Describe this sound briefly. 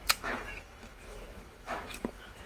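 Close-up eating sounds of a person working on braised chicken feet by hand: lip smacks, sucking and chewing, with several sharp clicks scattered through.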